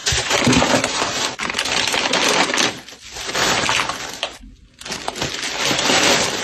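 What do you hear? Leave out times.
Packaging handled up close: paper and plastic bags and tissue paper rustling and crinkling, with dense crackles and light taps. It comes in short takes that stop and start abruptly.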